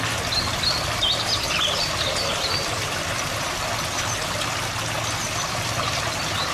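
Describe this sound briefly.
Small birds chirping in short scattered calls over a steady rushing noise like a stream.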